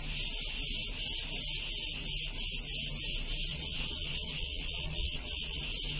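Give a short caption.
Cicadas buzzing in a steady, dense chorus: a high, rapidly pulsing drone that keeps up without a break.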